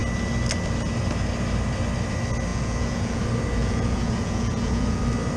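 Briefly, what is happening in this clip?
Steady hum of running refrigeration condensing equipment.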